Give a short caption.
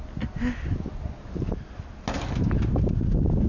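A wooden lath whacking a cardboard-and-wooden-slat sculpture.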